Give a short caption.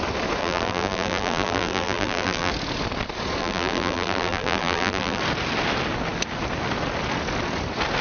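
Go-kart engine running at speed on track, heard from the kart under heavy wind noise on the microphone.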